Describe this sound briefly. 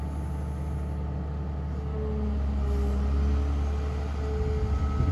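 Cat M322D material handler's diesel engine running under load, with a thin whine over the steady low hum, as the boom and stick move.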